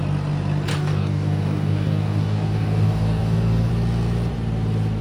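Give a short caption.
Tractor diesel engines, a 55 hp John Deere and its Kubota rival, running hard under heavy load in a tug-of-war pull, strong enough to lift the John Deere's front wheels. The engine note is steady.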